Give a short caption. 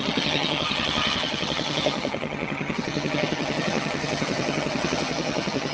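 Engine-driven portable circular sawmill running steadily while its large blade rips a waru (sea hibiscus) plank lengthwise. The engine's fast, even pulse runs underneath, and a higher hiss of the blade in the wood swells and drops away several times as the cut goes on.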